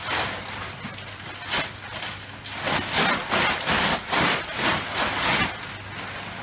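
Clear plastic mattress bag rustling and crinkling as it is shaken open and pulled over the top of an upright mattress: a run of irregular swishes, thickest and loudest in the middle.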